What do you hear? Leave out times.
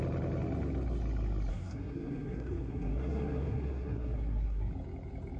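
Dodge Charger Scat Pack's 392 (6.4-litre) HEMI V8 revving as the car moves off.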